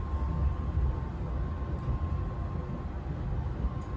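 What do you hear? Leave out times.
Interior running noise of a JR Hokkaido 733 series electric commuter train in motion.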